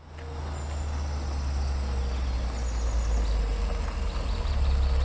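A low, steady, engine-like rumble fades in over the first half-second, with short high chirps like birds above it from about halfway through.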